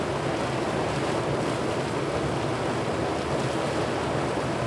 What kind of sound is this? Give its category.
Soundscapes > Nature